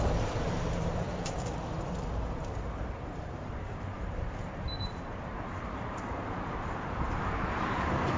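Street traffic: a passing vehicle fades away over the first few seconds, and traffic noise swells again toward the end.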